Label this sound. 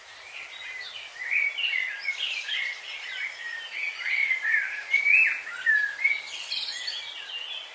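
bird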